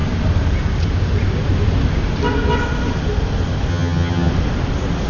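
Steady low rumble, like road traffic, with a short horn-like toot about halfway through.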